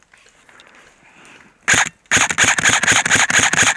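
M4-style airsoft rifle firing on full auto: a short burst a little over one and a half seconds in, then after a brief pause a long continuous burst of rapid, evenly spaced shots.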